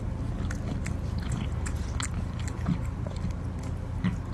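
A domestic cat licking a person's cheek: faint, irregular wet clicks and smacks of its tongue on skin.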